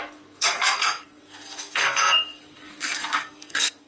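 A metal spoon scrapes and clinks against an aluminium frying pan and ceramic bowls as a thick sauce is spooned out. The sound comes in about five short bursts, some with a brief metallic ring.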